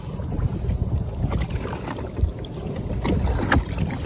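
Wind rumbling on the microphone and water moving around a jet ski, with a few sharp knocks about one and a half seconds in and again near the end.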